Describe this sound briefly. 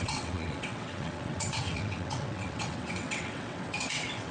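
A spoon knocking and scraping against a metal pot at irregular intervals, about eight sharp clicks, while stirring purple corn pudding that has turned very thick with cornstarch.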